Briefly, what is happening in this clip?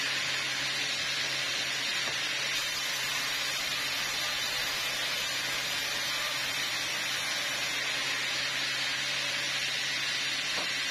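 Large vertical band saw running steadily while a teak log is fed through the blade: a continuous cutting hiss over a steady low motor hum.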